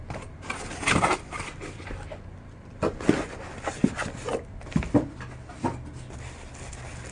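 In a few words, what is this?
bag handling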